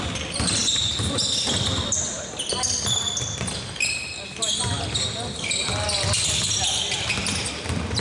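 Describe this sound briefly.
Basketball being played on a hardwood gym floor: the ball bouncing, sneakers squeaking and voices calling out, echoing in the hall.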